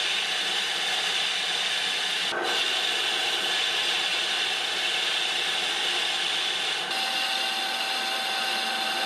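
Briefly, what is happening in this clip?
Chinese mill-lathe combination machine running under power, turning down the outer diameter of a lathe-chuck back plate.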